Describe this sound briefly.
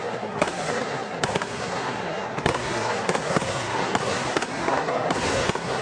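Aerial firework shells bursting in quick succession, a continuous barrage of sharp bangs over dense crackling.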